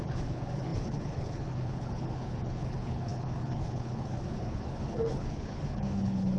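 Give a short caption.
Diesel engine of a standing Mercedes-Benz Citaro G articulated city bus idling steadily.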